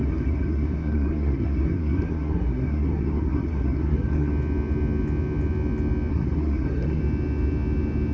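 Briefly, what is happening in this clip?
Cabin noise beside the CFM56 turbofan of an Airbus A321-211 under climb power: a loud, steady low rumble and rush of air with many steady tones layered over it, the engine's buzzsaw drone.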